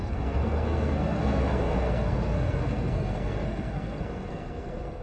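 An open military jeep's engine running as it drives off, the sound fading steadily as it moves away.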